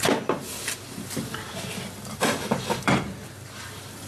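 Wooden rolling pin knocking and tapping on a worktop while dough is rolled out: two sharp knocks about three seconds apart, with a few softer taps in between.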